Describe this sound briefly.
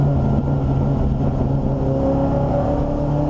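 Triumph Dolomite Sprint race car's 16-valve slant-four engine under hard acceleration, heard from inside the cabin.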